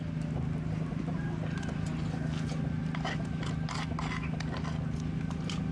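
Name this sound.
rooster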